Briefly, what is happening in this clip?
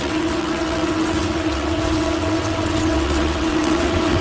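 Tap water running and splashing onto hands and raw shrimp in a stainless steel sink as the shrimp are rinsed, over a steady mechanical hum.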